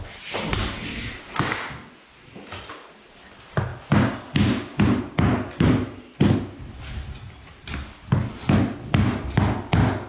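Rubber mallet knocking ash-veneered engineered wood flooring planks down into trowelled adhesive, a run of sharp knocks about two to three a second from about four seconds in.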